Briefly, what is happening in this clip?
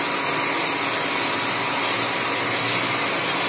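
A kitchen knife slicing an onion on a plastic plate, giving a few faint taps, under a steady background hiss.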